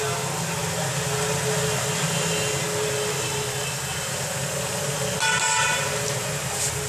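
A steady low hum, broken about five and a half seconds in by a short, loud horn-like toot lasting about half a second.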